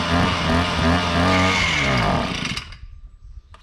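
Small engine of a KOSHIN EP-10P engine-powered sprayer running with its speed surging up and down. It then sags and stalls about two and a half seconds in. The engine will not keep running, which the owner puts down to fuel not getting through.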